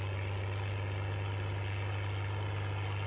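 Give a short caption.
Heavy tractor diesel engine running hard at a steady, unchanging pitch.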